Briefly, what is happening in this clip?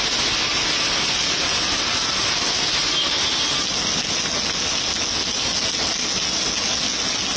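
Heavy rain pouring onto a waterlogged road, a steady hiss of water.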